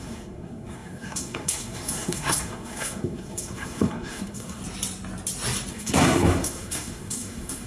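Two Labradors, an adult and a puppy, playing tug with a plush toy on a tile floor: scattered light clicks of claws on the tiles. About six seconds in, one short, louder dog sound stands out.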